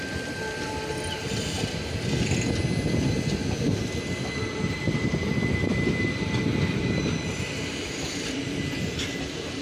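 Coaches of a departing express train rolling past on the adjacent track, wheels running over the rails. The rumble builds about one and a half seconds in, is loudest through the middle and eases near the end, with a faint thin high whine over it.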